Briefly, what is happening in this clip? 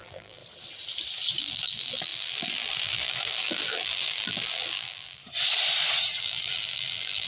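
Hot oil sizzling steadily in an iron wok as food fries.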